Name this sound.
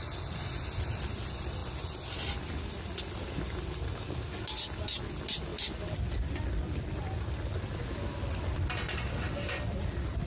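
frying fish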